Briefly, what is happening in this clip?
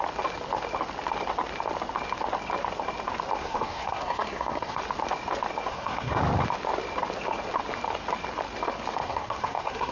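Horse hooves clip-clopping steadily, many quick hoof strikes overlapping.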